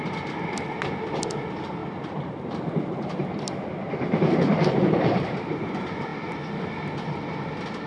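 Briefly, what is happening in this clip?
Inside a c2c Class 357 Electrostar electric multiple unit running at speed: a steady rumble of wheels on rail, scattered clicks from the track, and several steady whining tones.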